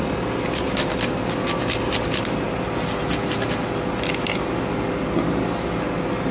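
Garlic cloves being grated on a flat metal hand grater: short, quick scraping strokes that come in irregular bursts.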